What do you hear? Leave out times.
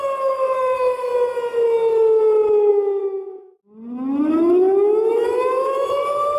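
A siren wailing.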